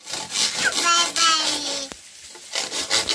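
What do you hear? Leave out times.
Hand saw cutting through a green bamboo pole with fast back-and-forth strokes.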